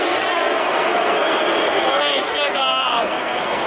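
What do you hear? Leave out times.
Football stadium crowd: thousands of voices chanting and shouting in a dense, continuous din.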